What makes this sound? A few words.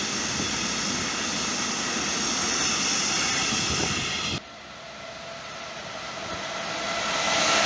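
train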